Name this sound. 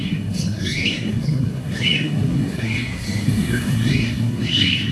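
cockatiel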